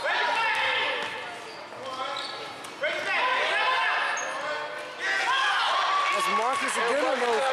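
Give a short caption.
Basketball game play on a hardwood gym floor: a basketball bouncing in repeated knocks, sneakers squeaking in short high glides, and players' voices, all echoing in the hall.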